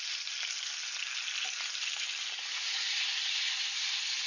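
Halved boiled eggs frying in hot oil in a pan, with a steady sizzle and faint ticks as the pan is shaken. The sizzle grows a little louder about three seconds in.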